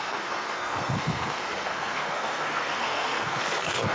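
Shallow creek water running over rocks: a steady rushing sound, with a brief rustle near the end.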